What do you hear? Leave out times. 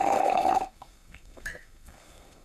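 Slurping the last of the water through a plastic drinking straw from a nearly empty glass: air and water gurgle up the straw in several noisy slurps.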